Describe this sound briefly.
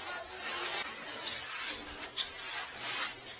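Small hard chips of debris picked off a tile floor and dropped into a plastic bag: light rustling of the bag with a few sharp clicks.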